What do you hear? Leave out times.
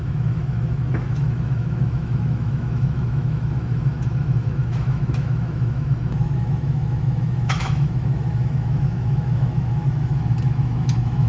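Steady low mechanical hum, like a fan or motor running, with a few light clicks.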